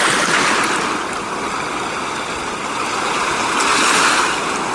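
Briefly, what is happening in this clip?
Gentle ocean waves washing in and drawing back.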